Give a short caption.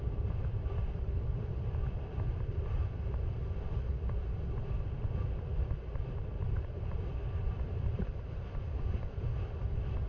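Wind buffeting the microphone of an action camera riding on a galloping horse: a loud, steady low rumble with rushing noise over it.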